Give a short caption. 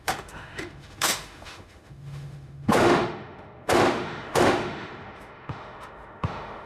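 Rifle gunshots with short echoing tails.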